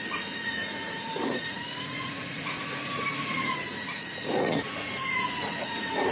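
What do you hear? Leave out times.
Marking out timber by hand: a steel rule and try square set down on the wood.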